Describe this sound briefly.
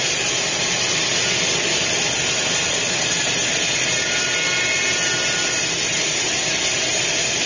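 Sawmill band saw cutting through a teak log, a loud steady mix of running blade and machine noise.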